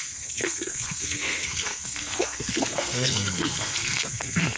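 River water trickling and lapping, with small splashes. A faint voice comes in briefly about three seconds in.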